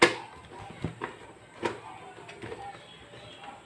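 Sharp clicks and knocks of a screwdriver and circuit board against the monitor's sheet-metal chassis as the power board is fitted. Three distinct knocks: the loudest about a quarter second in, then two more at about one and two seconds in.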